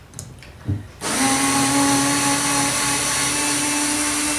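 RYOBI TEK4 cordless screwdriver motor starting about a second in and running at a steady pitch as it drives a screw into a wooden 2x4 block. A couple of light clicks come just before it starts.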